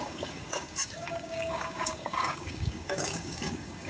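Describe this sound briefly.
Metal spatula scraping along a wok and tipping dry-fried mushroom into a stainless steel bowl: soft scrapes and rustles with a few sharp metal clinks.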